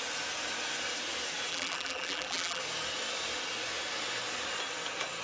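Ridgid 300 power pipe-threading machine running steadily, turning a length of steel pipe in its chuck.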